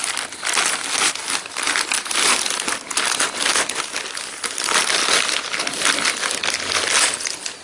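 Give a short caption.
Plastic mailer bag crinkling and rustling as it is cut open with scissors and handled.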